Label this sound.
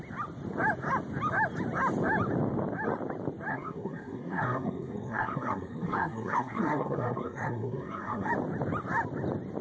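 gull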